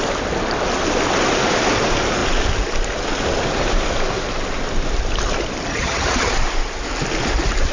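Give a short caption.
Sea waves surging and breaking over a rocky shore.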